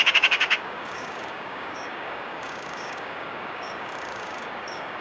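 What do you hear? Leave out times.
Steady hiss of the trail camera's microphone.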